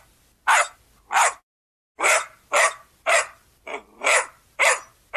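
Puppy barking: a run of about ten short barks, roughly two a second.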